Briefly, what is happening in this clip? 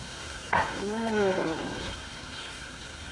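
Tongs clicking and scraping against a ridged grill pan as cooked shrimp are lifted and tipped out onto a plate.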